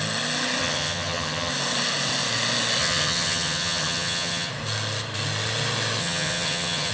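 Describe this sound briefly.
Off-road 4x4 buggy engine revving as it drives through mud.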